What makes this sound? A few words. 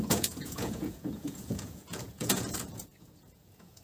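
fishing net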